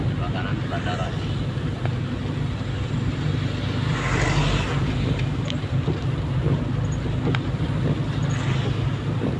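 Steady low drone of a vehicle's engine and tyres on a wet road, heard from inside the cabin, with a louder rushing swell about three and a half to four and a half seconds in and a few sharp ticks near the end.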